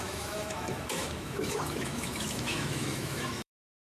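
Water being poured from a clear plastic cup into a plastic basin, splashing and dripping, with a couple of sharper splashes. The sound stops suddenly about three and a half seconds in.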